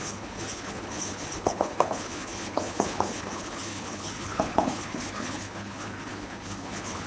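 Marker pen writing on a whiteboard: faint short squeaks and taps in small clusters as the letters are drawn.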